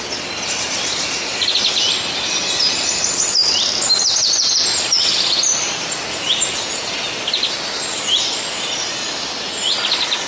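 Small birds chirping and trilling in quick runs of high notes over a steady faint hiss, busiest in the middle and thinning out towards the end.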